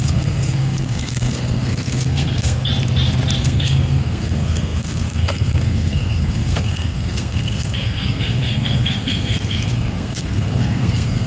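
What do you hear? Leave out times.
Hands tearing and handling green leafy stalks, giving scattered rustles and sharp snaps over a steady low rumble, with faint bird chirps now and then.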